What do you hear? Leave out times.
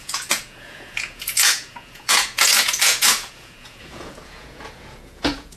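Sharp clicks and knocks of PC parts being handled inside a desktop computer case.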